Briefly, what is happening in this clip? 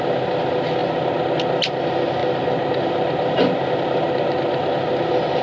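Inside a highway bus that is standing still: the idling engine gives a steady hum, broken by a few sharp clicks and rattles.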